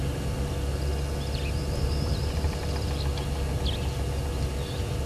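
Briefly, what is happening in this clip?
Outdoor waterhole ambience: small birds chirping now and then over a steady low rumble and a faint steady hum.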